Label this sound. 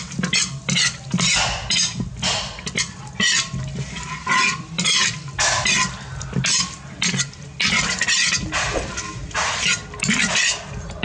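wok spatula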